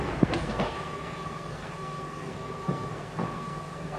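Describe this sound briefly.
Steady low hum of a running projector under hiss.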